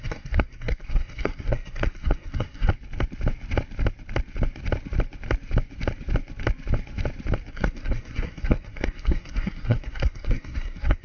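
A runner's footfalls on asphalt at a fast race pace, an even beat of about three strides a second, heard through a body-worn camera that jolts with each step.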